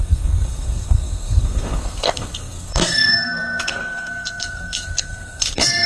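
Pistol shots from 9mm Glock-pattern handguns: one loud shot about two and a half seconds in, a few smaller pops, then two more loud shots near the end. Each loud shot is followed by a sustained metallic ringing, like steel targets being hit.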